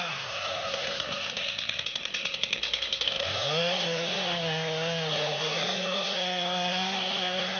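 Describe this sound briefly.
Stihl MS 231 C two-stroke chainsaw, with a freshly sharpened .325 chain, cutting through logs at full throttle.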